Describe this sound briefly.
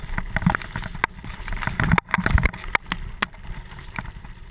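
Bicycle rattling over a rough gravel trail, with frequent sharp, irregular knocks as it jolts over bumps.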